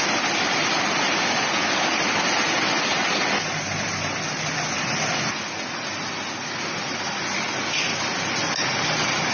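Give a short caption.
Water boiling in a stainless steel saucepan of potatoes, bubbling while a fork prods the potatoes.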